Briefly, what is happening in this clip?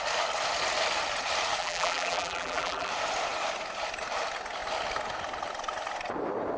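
The engines of a large twin-engined vintage biplane running on the ground with propellers turning, a steady engine drone.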